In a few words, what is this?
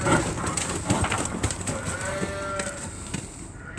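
livestock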